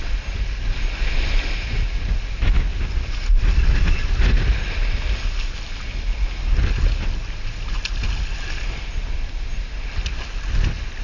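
Wind buffeting the microphone in uneven gusts over the steady hiss of surf breaking along the beach.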